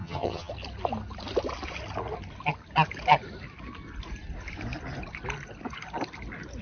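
Domestic waterfowl (geese and ducks) calling: a run of short honking calls, the two loudest close together about three seconds in.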